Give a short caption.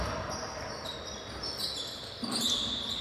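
A basketball bouncing on a sports hall floor: a few irregular thuds with echoing players' voices.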